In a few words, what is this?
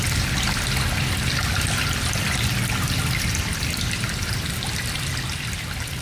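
water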